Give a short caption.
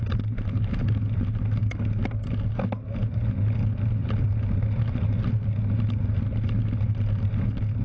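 Steady rumble of wind buffeting and bicycle tyres rolling over grass and dirt, picked up by a bike-mounted action camera, with scattered sharp clicks and rattles from the bike.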